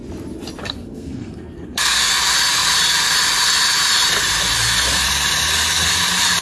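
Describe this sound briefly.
Cordless drill spinning a steel wire cup brush against the rusty steel sleeve of an EZ curl bar, scouring off rust.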